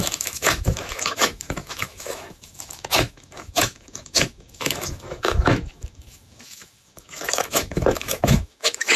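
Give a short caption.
Hands squeezing, stretching and kneading glossy slime in a glass dish: a dense, irregular run of sticky pops, crackles and squelches.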